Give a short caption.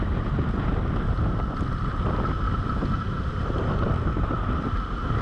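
Wind buffeting the microphone on a fast bicycle descent: a dense, steady low rumble with a steady high-pitched whine running through it and a few faint clicks.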